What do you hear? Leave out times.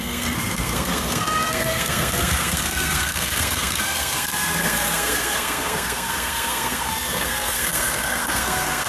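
HO scale TYCO Burlington locomotive with an MU-2 motor running its train on the layout: a wavering electric motor whine over the rattle of wheels on track.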